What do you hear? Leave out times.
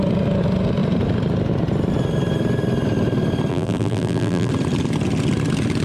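Several small mini bike engines running together as a group rides, their pitches rising and falling as riders rev and ease off, over a heavy low rumble.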